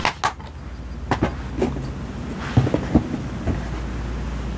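Plastic DVD case handled: two sharp clicks within the first half second, then scattered faint clicks and knocks of cases and boxes being moved, over a low steady hum.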